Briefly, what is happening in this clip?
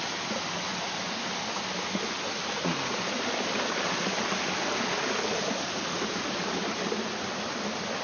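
Waterfall and its stream rushing over rocks.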